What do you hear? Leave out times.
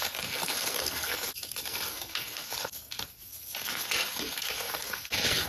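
Hands crushing and crumbling chalk blocks and powder, an irregular crunching and crackling with louder squeezes now and then.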